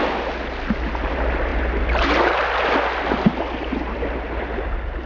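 A steady rushing noise with a low hum underneath, swelling briefly a little over one and a half seconds in.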